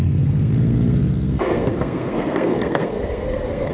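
A Subaru WRX STI's turbocharged flat-four engine running low and steady as the car pulls away. About one and a half seconds in, it cuts abruptly to the steady rolling rumble of skateboard wheels on asphalt, with a few light clicks.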